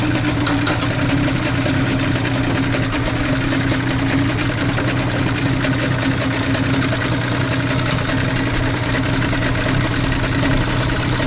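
Yamaha 115 Enduro two-stroke outboard motor idling steadily.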